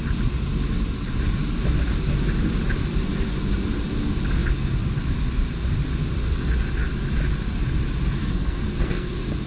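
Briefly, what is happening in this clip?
Jet boat running steadily: a constant engine drone mixed with water and wind noise.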